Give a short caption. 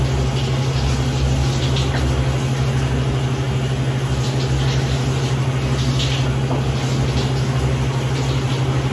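Shower running steadily in a small tiled bathroom: a constant hiss of falling water with a steady low hum underneath and scattered faint ticks.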